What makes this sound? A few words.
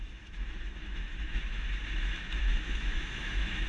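wind noise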